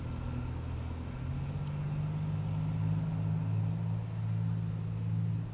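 GWS Formosa RC plane's motor and propeller droning steadily overhead. The pitch steps up about a second in and dips briefly near the end.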